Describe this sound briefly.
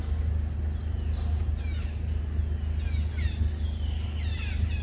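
A steady low rumble under a run of short, high chirping calls.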